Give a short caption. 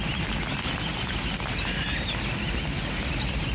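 Mute swan cygnets peeping: many short, high calls scattered throughout as the brood feeds at the water's edge, with a few small ticks among them.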